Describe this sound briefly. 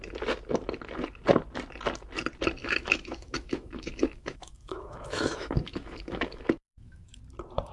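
Close-miked eating sounds: crunching and chewing mouthfuls of sauced fried chicken and black bean noodles in a dense, irregular stream of crunches and wet mouth sounds.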